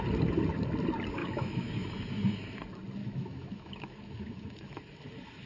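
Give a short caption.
Scuba diver's breathing heard underwater.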